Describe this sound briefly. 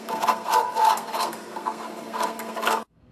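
Small hand file scraping along the spiral grooves of a mahogany barley-twist blank, in bursts of quick back-and-forth strokes with short pauses between them.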